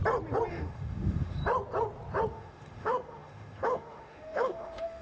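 Dog barking repeatedly, about eight short barks at uneven spacing, with a thin held whine between the last barks.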